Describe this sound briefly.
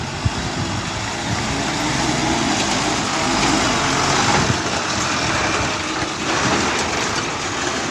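Diesel engine of a rock-laden tipper lorry running as the lorry moves and manoeuvres over dirt.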